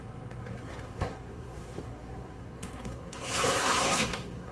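Cordless driver spinning up for about a second near the end, its pitch rising as it drives a screw into a wooden birdhouse panel. Before that there are a few light knocks of the wood pieces being handled and positioned.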